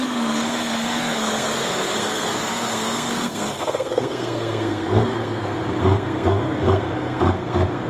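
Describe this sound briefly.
Turbocharged diesel engines of Super Pro class pulling tractors.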